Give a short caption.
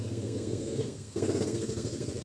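A fritter frying in oil in a steel wok.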